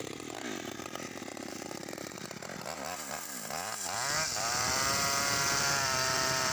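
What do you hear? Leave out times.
Maestro CS6500L two-stroke chainsaw cutting through a log at high revs, its pitch wavering as the chain works under load.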